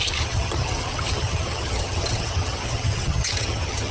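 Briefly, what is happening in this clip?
Light, scattered clicks and jingles of fishing tackle being handled: a lure's hooks and a baitcasting rod and reel.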